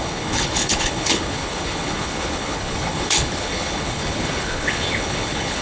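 A Go stone set down on a wooden board with one sharp click about three seconds in. A few lighter clicks come a couple of seconds before it, over a steady background hiss.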